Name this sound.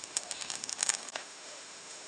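insects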